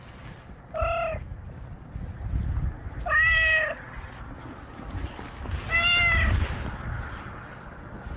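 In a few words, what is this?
cat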